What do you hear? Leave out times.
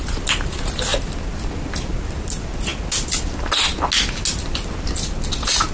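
Close-up eating sounds: irregular wet mouth smacks and crunchy bites while chewing food.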